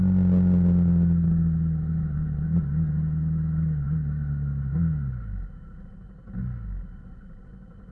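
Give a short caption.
Yamaha YZF-R15's single-cylinder four-stroke engine heard close up from the bike, its pitch falling as the motorcycle slows.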